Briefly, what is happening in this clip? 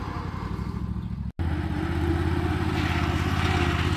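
Lawn tractor's small engine running, its speed rising and falling again and again as the throttle or load changes.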